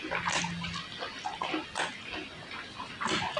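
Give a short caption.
Close-miked chewing of a mouthful of chicken curry.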